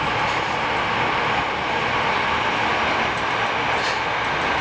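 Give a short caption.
Yokohama Municipal Subway 3000S train heard from inside the car.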